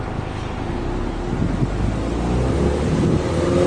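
Subaru Impreza WRX STI's turbocharged flat-four boxer engine heard at the exhaust, free-revving in neutral: the revs climb slowly and the exhaust note grows louder from about one and a half seconds in.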